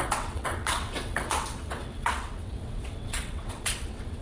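Table tennis rally: the celluloid ball clicking off the paddles and bouncing on the table several times a second, stopping a little past halfway, followed by two scattered ticks near the end.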